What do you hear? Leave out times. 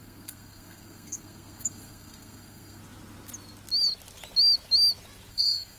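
Red canary nestling chirping to beg for food.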